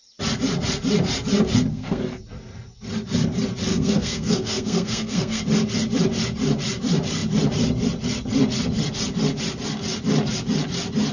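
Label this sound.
hand saw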